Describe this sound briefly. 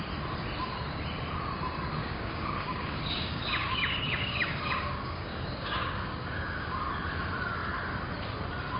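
Park ambience: many birds calling and chirping in short scattered calls over a steady background noise.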